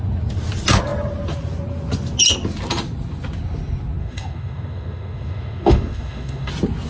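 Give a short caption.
Motorhome cabinet, appliance and bathroom doors being opened and shut: a string of about ten knocks, clicks and latch snaps, with a steady low hum underneath.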